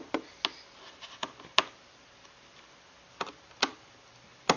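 Scattered clicks and taps of a hand fumbling with plastic cable plugs at the back of an external hard drive, with a sharper knock near the end.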